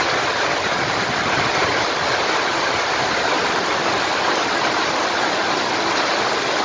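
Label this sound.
rain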